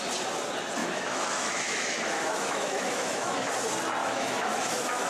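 Indistinct voices of people talking over a steady hubbub in a large indoor public hall.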